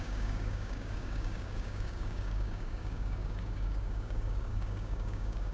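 Pig trotters in a soy-sauce braising liquid sizzling and bubbling in a pan over a gas burner: a steady, even crackle with a low hum underneath.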